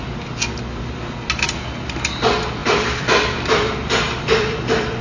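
Small metal clicks, then a regular run of short metallic strokes, about two or three a second, as a motor locking bolt is fitted and turned in on a Bridgeport J-head milling machine head.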